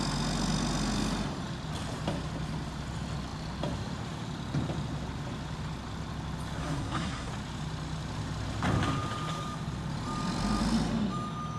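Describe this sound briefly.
Diesel engine of a Mack MR garbage truck running and revving up and down as the truck drives off and works down the street.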